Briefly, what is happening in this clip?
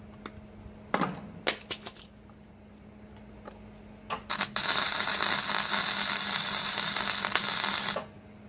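Electric arc welding on a steel muffler: two runs of loud, crackling hiss.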